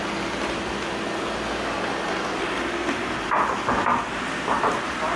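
A group of robot vacuum cleaners running together, a steady whirring hiss of their motors and brushes. A few short voice-like sounds break in about three and a half and four and a half seconds in.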